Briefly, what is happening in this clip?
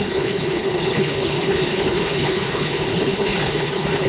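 Light turbine helicopter of the Alouette II/Lama family running on the ground, its turbine giving a steady high whine over a low hum while the main rotor turns at low speed.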